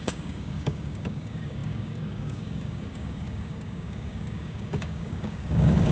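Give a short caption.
Steady engine and road rumble heard from inside a car moving through city traffic.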